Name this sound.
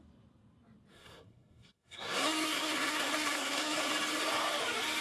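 drill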